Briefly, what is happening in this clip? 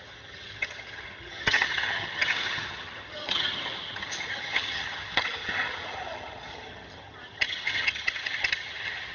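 Ice hockey skate blades scraping and carving on rink ice.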